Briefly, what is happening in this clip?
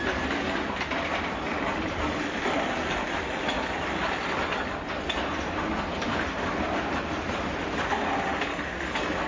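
Freight train hauled by a Class 66 diesel rolling past.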